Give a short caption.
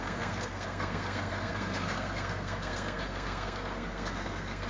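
Diesel engines of heavy earthmoving machines, dump trucks and a bulldozer, running steadily with a constant low hum.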